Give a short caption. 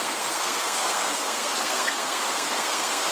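Steady rain falling: a dense, even hiss of many drops that stays level throughout.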